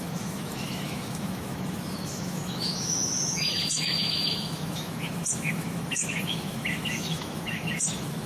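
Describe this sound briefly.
Birds chirping: a short buzzy trill with sharp high chirps.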